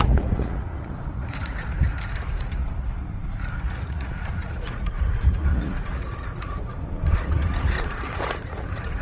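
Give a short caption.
Wind rumbling on the microphone.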